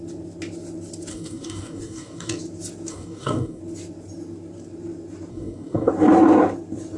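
Small paper sachet crinkling and rustling as ground mastic is shaken out of it over a bowl of flour. About two-thirds of the way through, a louder clatter of a bowl being handled on the wooden worktop, then a sharp knock near the end, over a faint steady hum.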